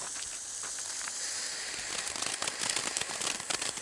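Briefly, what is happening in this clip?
Two small ground firework fountains hissing as they spray sparks. The first flares up suddenly.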